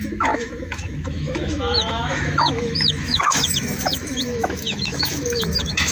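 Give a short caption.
A brood of chicks peeping in many short, high calls, over the low clucking of their mother, a naked-neck hen.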